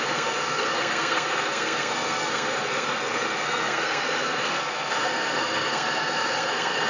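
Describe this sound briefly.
Gas torch flame hissing steadily while it heats a copper battery-cable lug loaded with a solder slug, melting the solder so the 2/0 cable can be pushed in and soldered.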